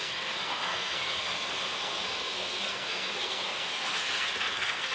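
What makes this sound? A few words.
air blower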